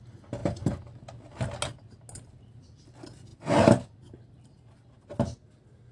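Metal amplifier chassis and its wires being handled during wiring: scattered short scrapes, rubs and light metallic clicks, with a longer scrape about three and a half seconds in.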